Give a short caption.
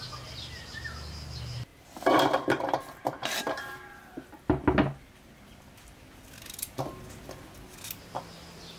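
A knife chopping peeled zucchini on a cutting board in a run of sharp knocks, with a hen clucking at times.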